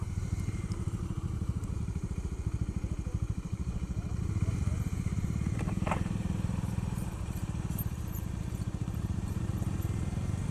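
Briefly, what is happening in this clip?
Bajaj Pulsar 150's single-cylinder engine running at low speed on a rough dirt road, a steady low rumble.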